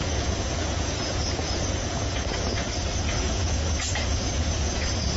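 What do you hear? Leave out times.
Night insects, crickets among them, chirping faintly and steadily.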